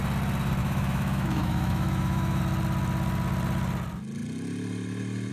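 Air-cooled Wisconsin VH4D V4 engine running steadily on a log splitter. It cuts off abruptly about three and a half seconds in, and a Phoenix V4 aircraft engine follows, its pitch rising as it speeds up.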